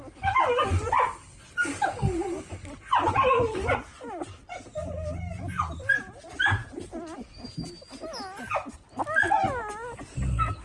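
Dalmatian whimpering and whining: many short, wavering cries one after another, with a few soft thumps from the whelping box.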